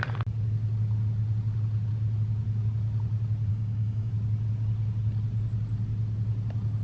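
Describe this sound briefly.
A steady low hum holds level throughout.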